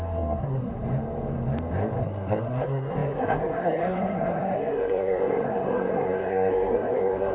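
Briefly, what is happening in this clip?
Peugeot 106 F2000/12 rally car's four-cylinder engine, heard from inside the cabin, driven hard.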